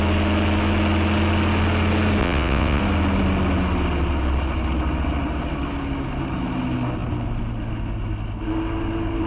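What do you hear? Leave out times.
Original Austin 7 side-valve four-cylinder engine at racing speed, heard from inside the car.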